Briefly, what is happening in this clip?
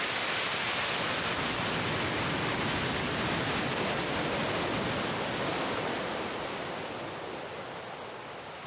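Ocean surf.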